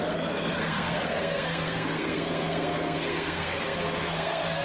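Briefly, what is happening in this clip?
Vacuum cleaner with a brush nozzle running steadily as it cleans cabinet shelves, a steady rush with a thin high whine, with a few brief knocks of the nozzle against the shelves.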